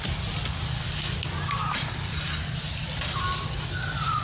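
Long-handled hoe striking the soil while sweet potatoes are dug up: a few sharp knocks, the loudest just after the start and the others spread over the next three seconds, over a steady low hum.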